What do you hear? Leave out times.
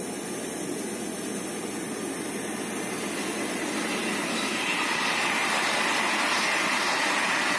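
Passenger train passing: Corail coaches rolling by on the rails with a steady rumble.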